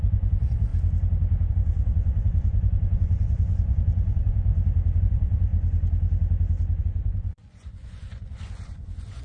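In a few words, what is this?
utility vehicle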